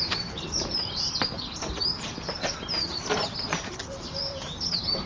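Small birds chirping and twittering in a quick, steady run of short high notes, with a few light clicks mixed in.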